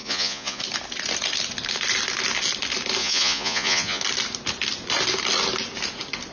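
Foil trading-card pack wrapper crinkling in the hands and being torn open: a dense, irregular crackle with louder crackles about three and a half seconds in and near the end.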